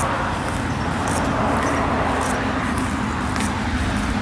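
Steady low outdoor rumble with no clear single source, at an even level throughout.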